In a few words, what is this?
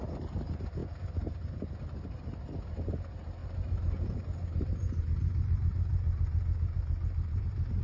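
truck engine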